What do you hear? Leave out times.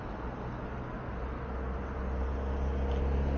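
Busy downtown street traffic.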